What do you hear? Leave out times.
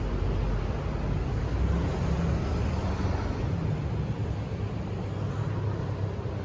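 Steady din of road traffic: a continuous rushing noise over a low rumble.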